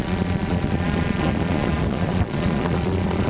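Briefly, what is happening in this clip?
Quadcopter drone on the ground, heard from a camera mounted on it, with wind noise on the microphone and a faint steady high whine.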